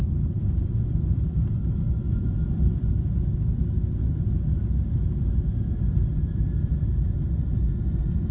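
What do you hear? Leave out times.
Steady deep rumble heard inside the cabin of a Boeing 777-300ER rolling on the runway: its GE90 engines and the wheels on the concrete.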